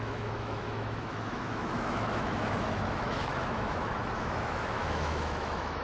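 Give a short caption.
A car driving along a street, heard from inside the cabin: a steady engine hum under tyre and road noise.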